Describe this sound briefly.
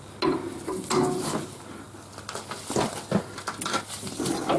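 Irregular metal clicks and knocks from a lathe chuck being handled on a D1-4 camlock spindle nose: the camlocks are tightened in turn with the chuck key and the chuck is turned by hand between them.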